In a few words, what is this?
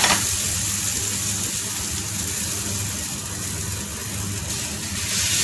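frying pancake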